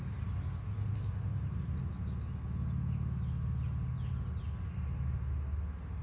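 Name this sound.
rumble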